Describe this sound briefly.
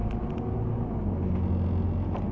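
Scania OmniCity double-decker bus under way, heard from inside its lower deck: the engine and drivetrain drone steadily, with a faint whine that drifts up and down in pitch and a few light clicks and rattles.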